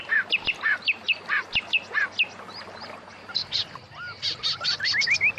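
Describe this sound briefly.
Female white-rumped shama (murai batu) calling: a varied run of short whistled notes, chirps and fast rattling trills in separate phrases, with short pauses between them. This female call is used to bring male shamas into breeding condition (birahi).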